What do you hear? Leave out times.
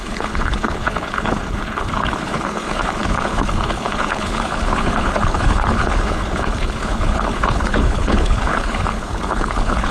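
Mountain bike rolling down a rocky mountain trail: tyres crunching over stones and the bike rattling in a continuous run of small clicks and knocks, over a low rumble of wind on the microphone.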